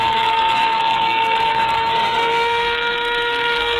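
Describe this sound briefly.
Homemade CNC mill cutting into a wooden board: the spindle motor runs at speed with a steady high whine, over the hiss of the bit chewing through the wood.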